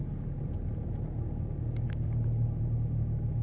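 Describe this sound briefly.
Steady low rumble of a car driving slowly through city streets.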